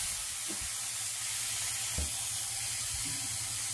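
Kangkong (water spinach) freshly dropped into hot garlic oil in a frying pan, sizzling with a loud, steady hiss as the wet greens hit the oil. A couple of soft knocks of handling in the pan.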